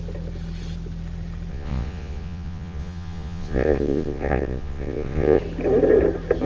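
An engine idling steadily with a low hum. From about four seconds in, irregular scuffing and rustling close to the microphone.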